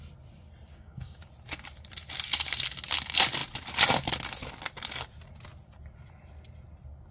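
Foil booster pack wrapper crinkling and tearing as it is opened by hand, a dense crackle starting about one and a half seconds in and lasting about three and a half seconds.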